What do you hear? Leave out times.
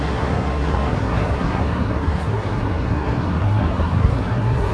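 Steady city street ambience, mostly a low, even rumble of passing traffic.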